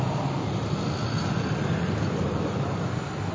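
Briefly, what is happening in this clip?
Steady low rushing noise of fast-flowing floodwater.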